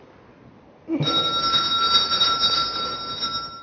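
Altar bells ringing at the elevation of the host, the signal that the bread has just been consecrated. The ringing starts about a second in as a bright, slightly fluttering peal of several high tones and dies away near the end.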